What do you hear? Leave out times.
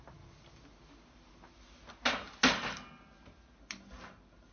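Metal springform cake pan scraping out along an oven rack.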